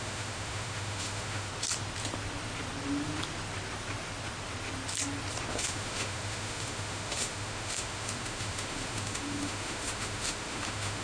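Guinea pig biting and chewing a crisp lettuce leaf: irregular sharp crunching clicks, a few louder bites about one and a half, five and seven and a half seconds in and quicker small ones near the end, over a low steady hum.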